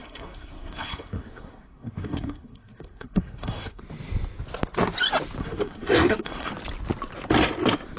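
Oar of a small inflatable boat dipping and splashing in shallow water, with a few knocks and scrapes of the oar and boat. The strokes are irregular, and the louder splashes come in the second half.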